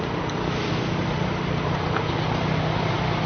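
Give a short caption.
A motor vehicle's engine hum and road noise growing steadily louder as it approaches.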